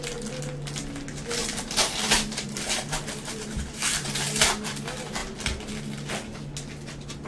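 Foil wrapper of a trading-card pack crinkling and tearing as gloved hands open it, in irregular bursts of crackle that are loudest in the middle. A low steady hum sits underneath.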